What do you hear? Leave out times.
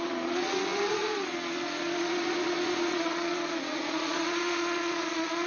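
An FPV freestyle quadcopter's brushless motors and propellers whine, heard close through the onboard camera's microphone. The pitch wavers up and down continuously with the throttle.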